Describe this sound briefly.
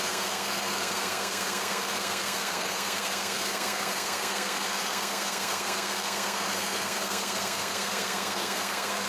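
Combine harvester running steadily in the grain: a constant engine and machinery drone with a steady hum, unchanging throughout.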